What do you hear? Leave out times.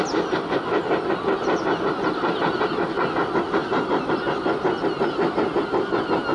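Steam locomotive working a train, its exhaust chuffing in a rapid, even rhythm that grows louder as it approaches.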